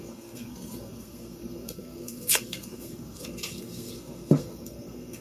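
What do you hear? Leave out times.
Small paper scraps handled by hand and pressed onto a card while gluing.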